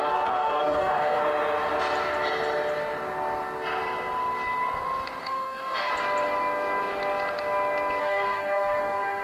The Church of Roncole stands in front of the main street of the valley. The Sunday Eucharist Celebration was amplified through an old loudspeaker on the bell-tower but none was outside. The words of the celebration and of the choirs mixed with the noise of the fast cars on the street create a surrealistic effect. The tension releaases when, at the end of the celebration, people comes out.